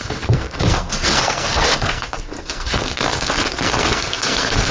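Kraft-paper-faced R-11 fiberglass insulation batt being pulled out from between wall studs: the paper facing crinkles and rustles throughout, with a few irregular knocks.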